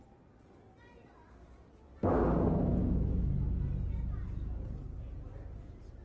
Soundscapes > Urban
Hie Shrine,Shichi-Go-San,Tsuri Taiko (Noise Filtered)
Late November of 2024, the visit of Hie Shrine in Tokyo. It's a great time cuz I saw the shrine hold the Shichi-go-san and a Japanese wedding at the same time. The recording carried a lot children sound, so this is the version of filtering of background, focusing the Taiki.
temple, field-recording, asia, cinematic, tokyo, ambient, background-sound, ambiance, background, oriental, soundscape, japan, drum, traditional, cityscape, shrine, ambience, taiko